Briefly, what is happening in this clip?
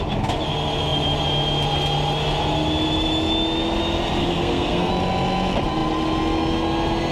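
Rally car engine heard from inside the cockpit under hard acceleration, its pitch climbing through the gears and dropping back at each quick upshift.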